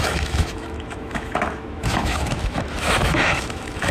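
Crinkling and rustling of a metallic plastic bubble mailer as hands dig inside it and pull out the packaging, in an irregular run of small crackles.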